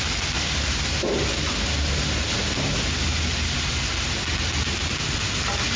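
Grated young papaya and fried aromatics sizzling in oil in a non-stick frying pan, a steady hiss with a few faint clicks. Near the end a wooden spatula begins stirring the pan.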